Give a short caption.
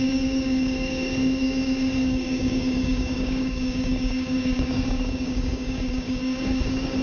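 TBS Discovery Pro quadcopter's electric motors and propellers humming steadily as heard by its onboard GoPro, with wind rumble underneath.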